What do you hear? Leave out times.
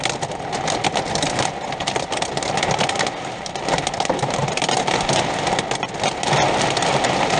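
Heavy hail and rain drumming hard on the RV's roof and body in a dense, unbroken clatter of countless small impacts.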